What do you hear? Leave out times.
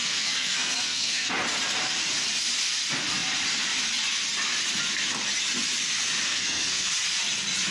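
Steady, loud hiss of factory machinery.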